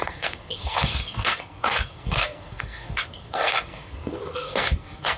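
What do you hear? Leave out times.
Wire whisk stirring flour into cake batter in a steel bowl: quick, uneven strokes of the wires scraping and tapping against the metal.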